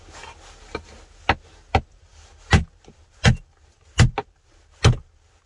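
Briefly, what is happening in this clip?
Wood being chopped.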